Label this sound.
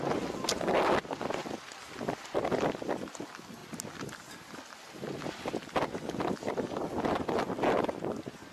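wind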